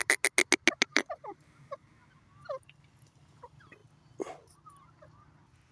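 Grey francolin calling: a rapid run of short, harsh notes in the first second or so, then a few falling notes. After that come scattered soft chirps, with one louder note about four seconds in.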